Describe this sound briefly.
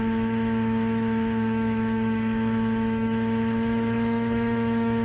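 Radio-controlled model airplane's motor and propeller, heard from on board.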